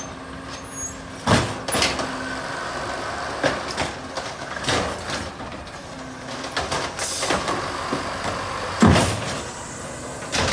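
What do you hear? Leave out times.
Automated side-loader garbage truck emptying wheeled trash carts, its engine and hydraulics running.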